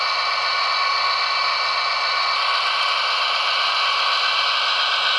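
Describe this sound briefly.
Diesel engine sound of a Roco H0-scale TEE RAm railcar model, played by its ESU sound decoder through a small onboard speaker: a steady, thin, hissy running sound with a faint high whine and almost no bass.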